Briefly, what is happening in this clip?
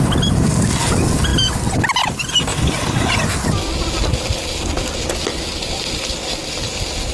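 Wind buffeting the microphone of a camera on a moving mountain bike, with the rumble of the ride.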